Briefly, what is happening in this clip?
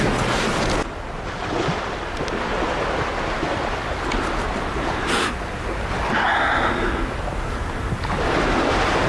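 A 125 mm Vulcan firework display shell with a self-made whistle tail, fired from its mortar.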